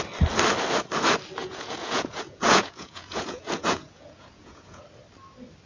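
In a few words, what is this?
drawing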